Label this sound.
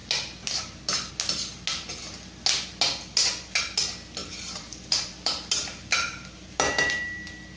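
spoon and pan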